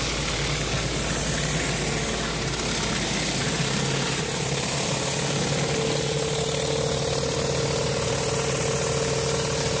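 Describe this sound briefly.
Pressure washer running steadily with a Sprintjet rotary surface cleaner spraying over concrete: a constant machine hum under the hiss of the spinning water jets.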